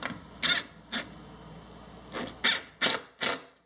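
Cordless DeWalt impact driver driving a screw in about seven short trigger bursts, the last four coming quickly one after another.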